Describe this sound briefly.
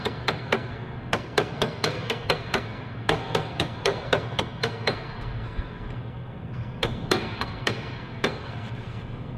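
A mallet rapidly tapping the edge of a metal aircraft fin skin panel against a hand-held dolly, shaping the skin by hand.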